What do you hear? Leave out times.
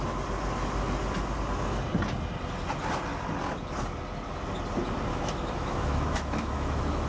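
Heavy diesel machinery running steadily: a dump truck and a wheeled spider excavator working together.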